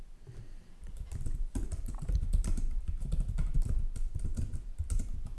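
Typing on a computer keyboard: a run of quick keystrokes, busiest in the middle.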